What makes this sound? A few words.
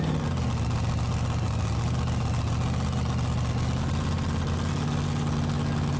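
tractor engine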